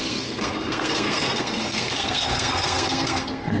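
Rapid, dry clicking and rattling of a box fan on its metal stand as it is handled and turned round, lasting about three and a half seconds.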